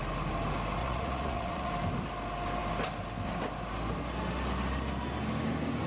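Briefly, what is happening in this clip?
Garbage truck on its collection run, its diesel engine revving up and down over and over.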